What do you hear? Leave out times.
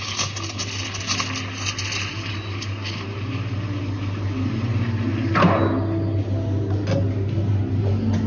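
Espresso machine steam wand steaming milk in a stainless steel pitcher.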